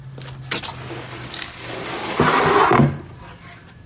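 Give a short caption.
A plywood crosscut sled being handled and slid off a table saw's top.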